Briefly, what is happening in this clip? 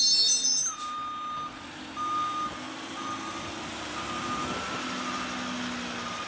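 Mack LR garbage truck's diesel engine running.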